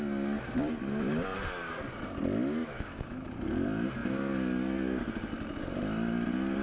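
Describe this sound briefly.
Husqvarna dirt bike's single-cylinder engine revving up and down over and over in short throttle bursts.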